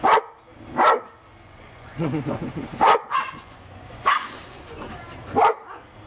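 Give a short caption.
Several small dogs barking and yipping over and over in short, sharp calls as they play.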